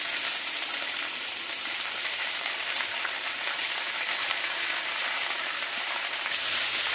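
Sliced onions sizzling steadily in hot oil in a pan as they are added by hand on top of frying dal, garlic and dried red chillies.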